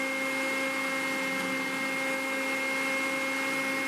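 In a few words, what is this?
vacuum cleaner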